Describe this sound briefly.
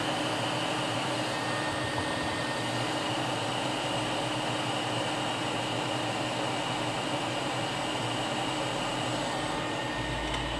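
Steady blowing noise of an electric blower at a microsoldering bench.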